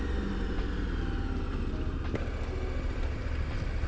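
Motorcycle cruising at highway speed: a steady engine drone under heavy wind rush on the microphone, with one sharp click about two seconds in.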